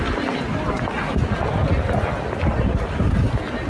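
Footsteps of a group of people walking briskly on pavement, heard as irregular low thumps, with indistinct voices of people around.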